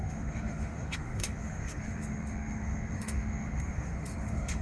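A steady low background rumble with a faint high whine, and about half a dozen faint light clicks from steel plates as people eat from them by hand.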